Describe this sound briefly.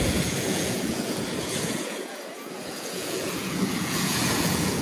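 Small lake waves breaking and washing up on a sandy shore, with wind buffeting the microphone.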